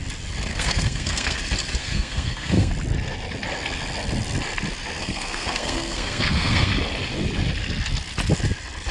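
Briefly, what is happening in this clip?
Mountain bike descending a rocky dirt downhill trail at speed: wind rushing over the microphone and tyres on loose dirt and stones, with frequent short knocks and rattles from the bike over bumps.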